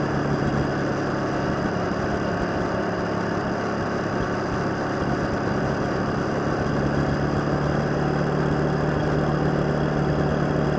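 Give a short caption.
Motorcycle engine running at a steady speed under a wash of wind and road noise.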